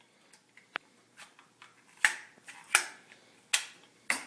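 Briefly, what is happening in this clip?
Several sharp plastic-and-metal clicks at irregular intervals from the collapsible stock of an M4-style airsoft gun being worked on its buffer tube as its release lever is pulled down to take it off.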